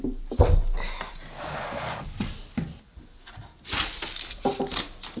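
Plywood shelf boxes being handled and stood upright: a dull wooden knock about half a second in, the loudest sound, then some scraping and a scatter of light clicks and taps.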